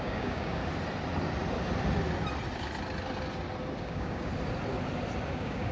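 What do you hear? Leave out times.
Diesel city bus driving past close by at low speed, its engine running over the general traffic noise of a bus terminal.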